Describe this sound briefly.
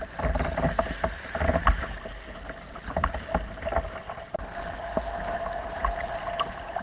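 Water splashing and sloshing against a sea kayak's hull in choppy sea, with wind buffeting the microphone.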